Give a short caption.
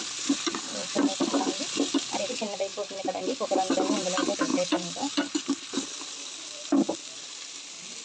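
Vegetables sizzling in hot oil in a metal pot while a steel ladle stirs them, clinking and scraping against the pot.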